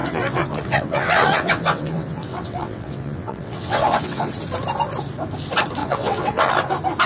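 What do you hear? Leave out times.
A flock of Swedish Flower chickens clucking and calling, with many short overlapping calls and a few louder ones now and then.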